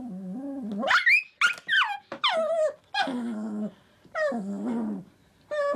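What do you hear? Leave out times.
Small dog growling defensively in a string of short bursts at a plastic water bottle held close to it.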